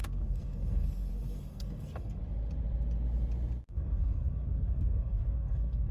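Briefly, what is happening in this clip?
Car driving on town streets, heard from inside the cabin: a steady low engine and road rumble.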